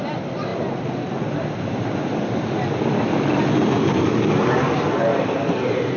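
Unpowered soapbox derby cars rolling past on asphalt, their wheels rumbling, growing louder to a peak about three and a half seconds in and then easing off.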